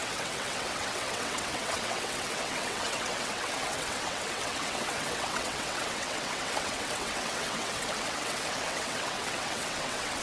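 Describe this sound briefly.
Steady, even rushing noise like running water, with no breaks or distinct events.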